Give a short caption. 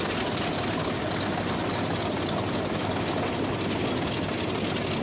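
British Rail Class 50 diesel locomotive's English Electric V16 engine running steadily at the platform.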